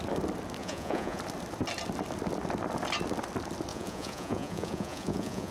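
Dry grass burning with an open flame front, crackling and popping steadily.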